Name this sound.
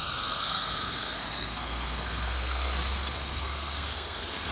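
steam locomotive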